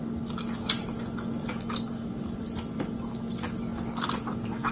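A person chewing a mouthful of cooked yellow beans, heard as faint, irregular wet mouth clicks.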